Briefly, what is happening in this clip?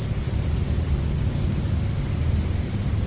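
Night insects, mainly crickets, trilling steadily in a high continuous chorus.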